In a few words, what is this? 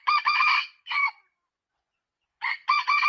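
junglefowl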